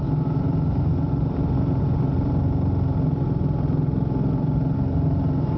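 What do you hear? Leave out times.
Motorcycle engine running steadily under way, with wind rushing over the microphone.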